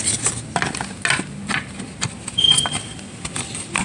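Handling noise from a plastic Bluetooth-speaker housing being moved about on a cloth: a scatter of irregular sharp clicks and taps, the loudest near the end.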